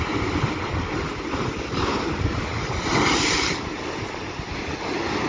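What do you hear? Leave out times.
Rough sea surf washing up a concrete slipway and breaking against a concrete breakwater, with wind buffeting the microphone.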